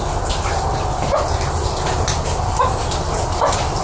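A hen clucking: three short, faint clucks spread over the second half, over a steady low background hum.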